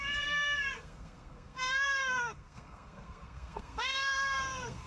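Tuxedo cat meowing three times, each meow just under a second long and dropping in pitch as it ends.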